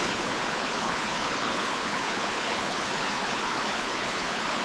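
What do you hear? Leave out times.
Underground cave river rushing steadily over rock, a constant loud wash of water, with a few brief knocks or splashes.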